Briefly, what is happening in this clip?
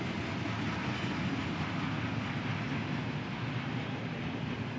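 Norfolk Southern double-stack intermodal train's well cars rolling past, a steady noise of steel wheels on rail that grows gradually quieter.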